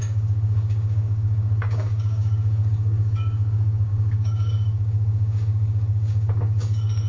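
A loud, steady low hum throughout, with scattered light clinks and taps of a knife and steel utensils as a fish is filleted on a plastic cutting board; a few of the clinks ring briefly.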